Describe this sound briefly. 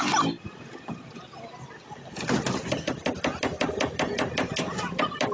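Several sharp hammer knocks on the steel reinforcement mesh of a roof slab.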